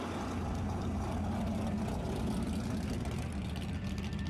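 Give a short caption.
Plymouth Barracuda muscle car's engine rumbling steadily at low revs as the car rolls slowly past.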